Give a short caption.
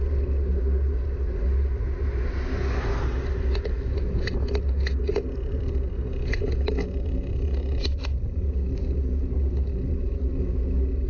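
Steady low rumble of a bike in motion on the road.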